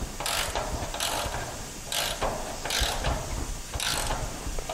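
Ratchet wrench tightening a bolt on a car chassis: short clicking strokes of the handle, roughly one a second, with a pause near the middle.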